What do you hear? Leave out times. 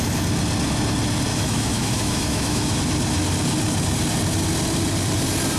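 Norfolk Southern mid-train distributed-power GE diesel locomotives, a Dash 9 and an AC44, working under power with a steady, heavy engine drone as they draw near. Under it, the steady rolling of loaded double-stack well cars on the rails.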